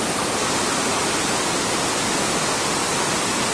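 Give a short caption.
Bald River Falls: whitewater cascading over sloping bedrock, a steady, loud rush of falling water.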